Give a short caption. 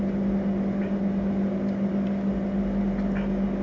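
A steady low electrical hum with an even hiss, and a few faint, short sucking sounds as a thick chocolate Frosty is drawn through a straw.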